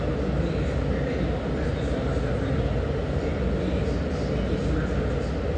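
Industrial annealing furnace firing: a loud, deep, steady rumble of its burners and combustion air.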